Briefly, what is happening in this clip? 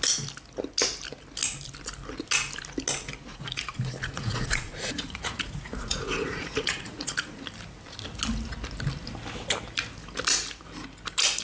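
Eating fufu and banga soup by hand, close to the microphone: wet chewing and biting, with frequent irregular sharp mouth clicks.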